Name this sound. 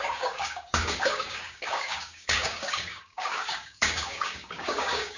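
water splash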